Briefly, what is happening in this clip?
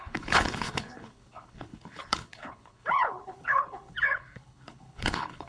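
Short squawking calls from a rooster and a partridge squaring off.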